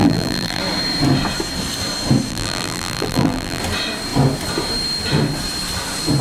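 Sierra Railway No. 3, a 4-6-0 steam locomotive, hissing steam as it rolls slowly past, with a low rhythmic beat about once a second and a thin steady high tone over the hiss.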